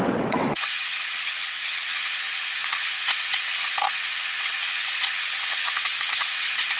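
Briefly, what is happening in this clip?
A chisel struck with a mallet, chopping out a half lap joint in a pine leg.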